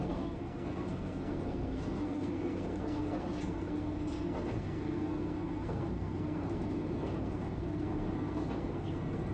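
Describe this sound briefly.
Cab-view running sound of a JR Shikoku diesel railcar under way on the Dosan Line: the engine drone and the wheels on the track.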